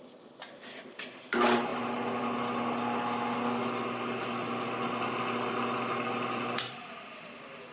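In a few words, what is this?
electric motor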